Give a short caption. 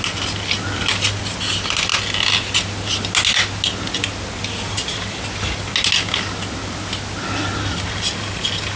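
Irregular clicks, taps and light scraping of hard plastic model-kit parts for an Opel Manta A GT/E being handled and pressed together by hand, over a faint steady low hum.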